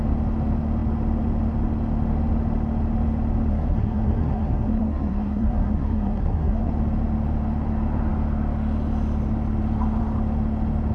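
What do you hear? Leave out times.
BMW R 1200 GS Adventure's boxer-twin engine running at a steady cruising speed, heard from on the bike: a constant low drone with an even rush of wind noise and no gear changes or revving.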